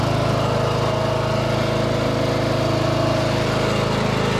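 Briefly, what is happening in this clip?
Engine running steadily close by.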